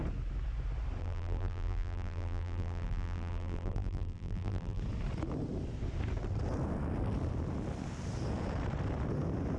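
Loud rushing wind at the open door of a small high-wing jump plane in flight, buffeting the microphone, with the plane's engine and propeller running underneath.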